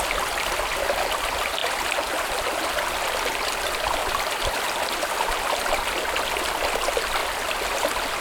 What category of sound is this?
Soundscapes > Nature